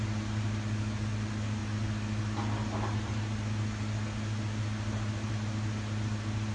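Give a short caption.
Steady hum of a kitchen appliance's fan and motor.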